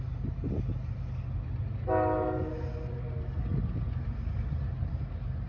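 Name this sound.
train horn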